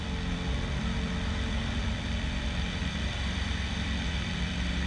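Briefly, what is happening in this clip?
Bellanca Decathlon's 150 hp four-cylinder Lycoming engine and constant-speed propeller running at climb power through a go-around, heard from outside the cabin with heavy wind rush over the microphone.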